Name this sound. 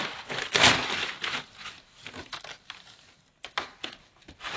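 packing paper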